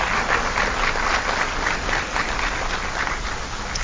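Audience applauding faintly, a thin patter of many hand claps that fades toward the end.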